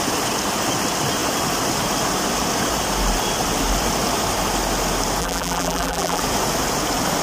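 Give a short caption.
River water rushing steadily, a continuous even wash.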